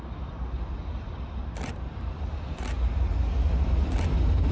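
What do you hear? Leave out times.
JR Freight EF65 electric locomotive hauling a train of tank wagons through a station at speed.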